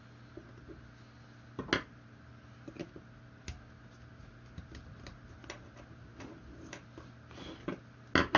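Scattered small clicks and taps of a screwdriver and plastic Schuko plug parts being handled while the earth wire is fitted into the middle terminal, with a sharper knock about one and a half seconds in and a louder clatter near the end.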